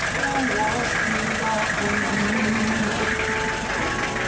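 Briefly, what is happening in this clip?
Vehicle engine running slowly.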